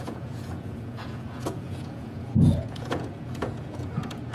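Plastic parts of an Epson EcoTank printer's ink tank housing being handled and fitted: a few light clicks and taps, with one louder knock about two and a half seconds in.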